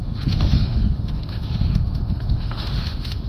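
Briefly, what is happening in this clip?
Shallow water splashing and sloshing around a person's legs as he wades, with water dripping and splattering from a wet cast net. Wind buffets the microphone underneath in an uneven low rumble.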